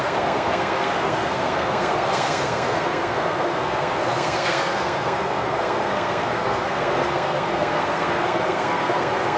Ленинский пр-т., Москва, Россия - Leninsky Prospekt metro station
At the exit (inside) of the lobby of the Leninsky Prospekt metro station. You can hear the esclator working, the turnstiles opening, the train coming, people talking to each other, the loudspeaker asks everyone to be careful.